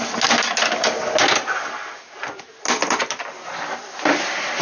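Plastic snake tubs being slid in and out of a white reptile rack: bouts of scraping and clattering plastic, with one sharp knock about four seconds in.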